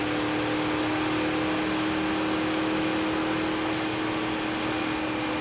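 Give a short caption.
Indy car engine running at high, steady revs, heard from the cockpit.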